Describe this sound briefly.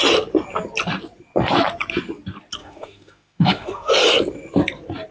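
A person chewing a mouthful of rice and curry eaten by hand, with many small wet clicks and a few short louder bursts of mouth noise.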